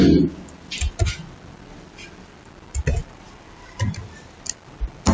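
Computer keyboard keystrokes: a handful of short, scattered clicks spread over several seconds, after a brief louder sound at the very start.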